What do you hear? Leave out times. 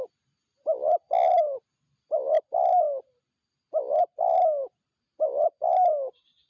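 Spotted dove cooing.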